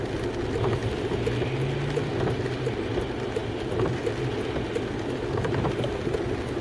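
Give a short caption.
Car cabin noise while driving in rain: a low engine hum and the hiss of tyres on a wet road, with occasional small clicks.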